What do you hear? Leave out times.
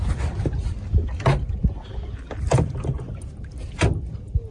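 Small aluminum boat running low on its outboard motor, with scattered sharp knocks and clunks against the hull and water splashing as a jugline float is lifted out of the lake and its line hauled in.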